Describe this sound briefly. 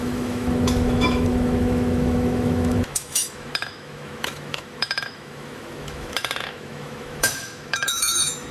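A steady machine hum.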